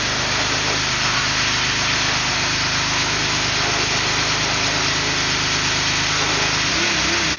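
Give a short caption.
Small-engine pressure washer running steadily, with the hiss of its water spray.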